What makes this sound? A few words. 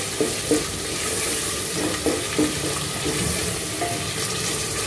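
frying onions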